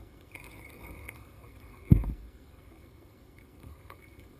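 Kayak being paddled on calm water: a quiet low wash of water sounds, with one short, dull thump about two seconds in.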